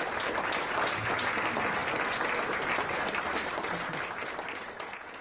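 Audience applauding, a dense steady clapping that fades near the end and then cuts off.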